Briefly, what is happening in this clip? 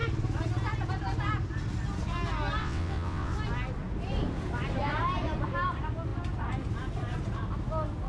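Busy street-market ambience: people's voices talking close by, on and off, over a steady low rumble of motorbike and road traffic.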